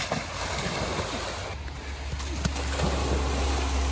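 Lake water splashing and sloshing as people wade through it, with a low rumble on the microphone from about halfway through.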